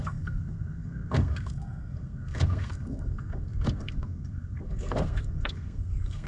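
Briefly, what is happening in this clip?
Boat on the water.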